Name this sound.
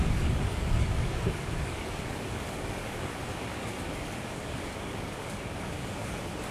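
rain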